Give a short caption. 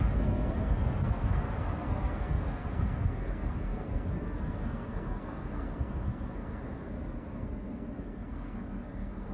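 Audi A8 saloon driving past on a road: engine and tyre noise.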